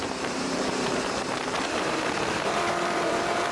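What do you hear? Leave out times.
Jersey skiff race boat's inboard engine running at speed under a steady rush of noise. Its pitch wavers up and down.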